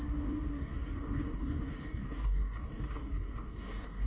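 Low wind rumble and handling noise on the microphone of a camera moving at running pace, swelling a little past halfway.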